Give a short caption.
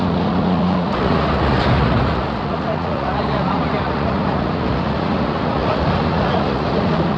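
Steady engine drone and road noise of a bus at highway speed, heard from inside its cab.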